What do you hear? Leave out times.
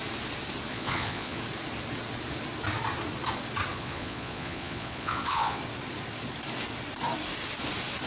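Chicken masala with freshly added sliced capsicum sizzling in an aluminium kadai, with a steady high hiss. A slotted metal spatula scrapes and clinks against the pan.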